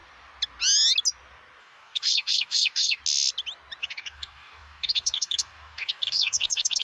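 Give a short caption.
European goldfinch singing: short phrases of rapid, high twittering notes, many sweeping down in pitch, with brief pauses between phrases.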